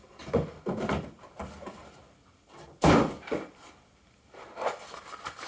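Cardboard packaging being handled: several short scrapes and rustles of boxes and a pulp insert, with one loud thump about two and a half seconds in.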